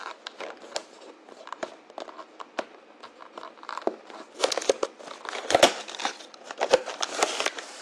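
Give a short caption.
Paper packaging being handled: a cardboard coffee-bag box and a paper coffee-bag sachet crinkled, rustled and torn open, a dense run of crackles and small taps.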